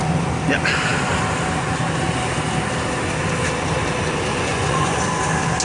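Steady low drone of fire apparatus engines running at the fire scene, with a faint constant whine above it.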